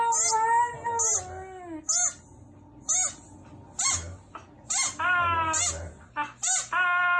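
Husky-Samoyed mix dog howling and "talking" in drawn-out, wavering calls in answer to a squeaky toy squeaked about once a second. A long howl slides down in pitch and ends about two seconds in. Shorter calls rise in pitch around five and seven seconds in.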